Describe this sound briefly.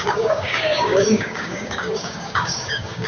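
Table tennis rally: the celluloid-type ball clicking off the paddles and table again and again. Voices run underneath.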